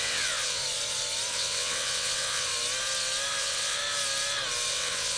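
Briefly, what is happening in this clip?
Electric drill spinning a spring-loaded stone cylinder hone in an oiled engine bore, with the stones rasping on the cylinder wall. The motor speeds up and slows in several short runs, rising and falling in pitch.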